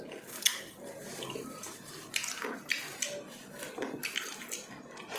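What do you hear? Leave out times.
Close-up wet chewing and lip-smacking of people eating with their fingers, with irregular sharp smacks and clicks.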